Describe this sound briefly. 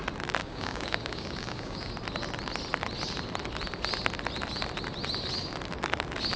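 Scattered sharp clicks and knocks, with a bird chirping a quick run of short high notes in the first part.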